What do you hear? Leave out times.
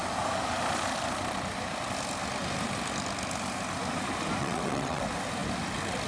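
P-51D Mustang's Merlin V-12 engine idling steadily, propeller turning.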